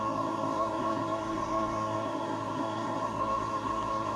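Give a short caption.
Air compressor running loudly and steadily: a constant machine drone made of several held tones.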